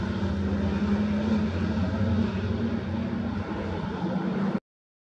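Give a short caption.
Diesel engines of racing trucks running on the circuit, a continuous drone whose pitch slowly rises and falls as the trucks accelerate and lift, with more than one truck at once.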